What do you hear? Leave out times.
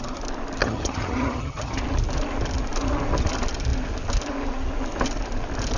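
Mountain bike rolling over a dirt singletrack: a steady rumble of tyres and wind on the microphone, with frequent clicks and rattles from the bike. A faint hum from the overhead high-voltage power lines comes and goes.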